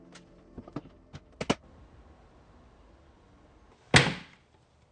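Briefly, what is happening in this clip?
A few light clicks and knocks.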